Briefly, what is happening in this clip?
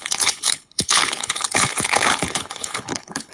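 Upper Deck Series 2 hockey card pack wrapper crinkling and crackling as it is pulled away from the cards and the cards are handled.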